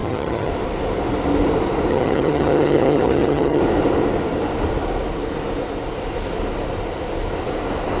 A high-quality NYC subway experience: A 1-Train arrives to the Rector Street Platform, and then the recordist transitions to the inside of the rear train car, and rides to Chambers Street Station.
*If an MTA announcement is included in this recording, rights to use the announcement portion of this audio may need to be obtained from the MTA and clearance from the individual making the announcement.